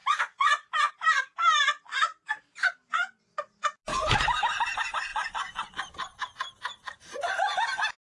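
A quick run of high cackling calls, about four a second. It thickens into a denser layer about halfway through and stops abruptly near the end.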